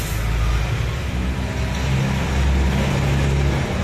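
Low mechanical rumble, with a brief hiss at the start and a hum that swells about two seconds in and eases off near the end.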